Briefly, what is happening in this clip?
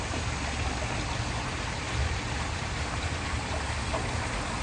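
Steady rushing background noise with a low rumble underneath, holding even throughout, with no distinct calls or knocks standing out.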